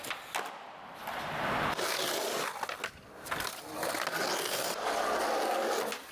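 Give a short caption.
Skateboard wheels rolling on concrete, with sharp clacks of the board popping and landing scattered throughout. The rolling breaks off and starts again several times.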